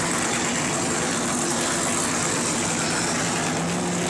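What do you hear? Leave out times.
A No. 6 Roush Ford NASCAR stock car's V8 engine running loudly in place.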